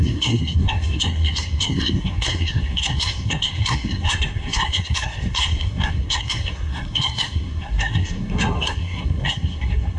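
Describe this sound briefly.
Eurasian coots calling.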